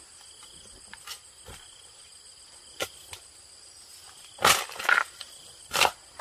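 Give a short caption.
Sparse sharp knocks and taps.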